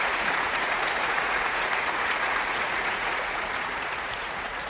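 Large audience applauding, the clapping slowly dying away over the second half.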